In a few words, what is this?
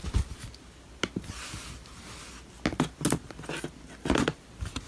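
keyboard tapping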